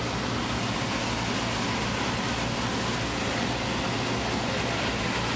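Steady drone of idling vehicle engines, a constant low hum under an even rushing noise.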